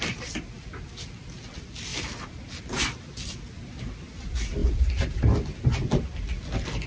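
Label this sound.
ribbon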